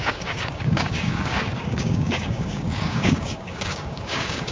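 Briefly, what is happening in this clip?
Wind noise on the microphone with scattered short knocks and scuffs from a player moving, lunging and dropping onto a clay tennis court.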